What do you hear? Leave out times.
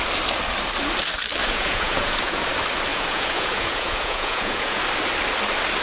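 Steady rush of a flowing creek.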